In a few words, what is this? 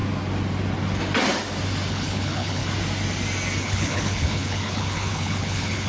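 factory machinery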